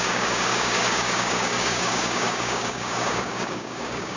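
Motorboat engine running steadily under way, a low hum under the rush of water from the wake and wind on the microphone.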